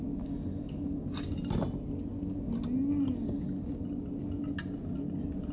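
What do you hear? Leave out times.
Clinks and light knocks of plates and cutlery at a meal table, scattered through.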